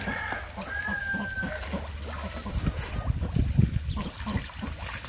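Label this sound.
rooster; splashing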